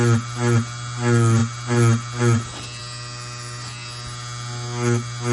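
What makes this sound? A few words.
tattoo machine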